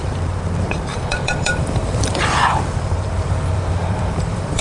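Serving utensils clinking against dishes during plating: three sharp clinks in quick succession about one and a half seconds in, and two more near the end, over a low steady hum.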